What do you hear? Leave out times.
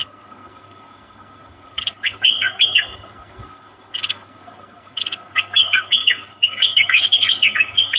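Stripe-throated bulbuls calling in short phrases of rapid chirping notes.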